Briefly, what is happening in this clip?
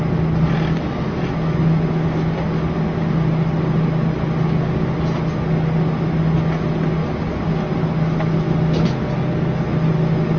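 Cabin noise of an Airbus A340-300 taxiing: its four CFM56 engines idling along with the cabin air, a steady low hum that slowly swells and fades.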